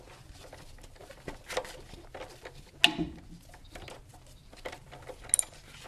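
Ratchet wrench with a 10 mm socket on an extension loosening an ignition coil hold-down bolt: scattered light clicks and one sharp knock about three seconds in, then a quick run of ratchet clicks from about five and a half seconds in.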